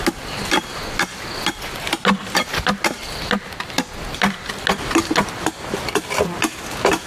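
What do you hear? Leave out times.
Hollow log sections being hollowed out by hand to make log beehives.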